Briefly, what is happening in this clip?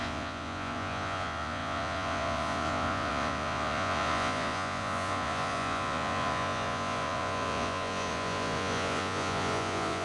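British Rail Class 66 diesel-electric locomotive, its EMD two-stroke V12 engine working under power as it passes.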